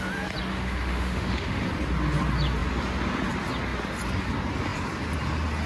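Low steady outdoor rumble with a few faint, short high chirps.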